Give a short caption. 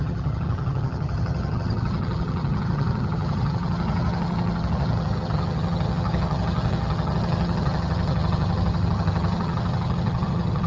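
Small compact farm tractor's engine running steadily while it tows a trailed sprayer.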